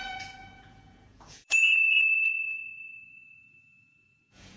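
A single bright bell-like ding, struck once about two seconds in, ringing out on one clear tone for a couple of seconds before it cuts off abruptly. Before it, the tail of a held, pitched sound fades away.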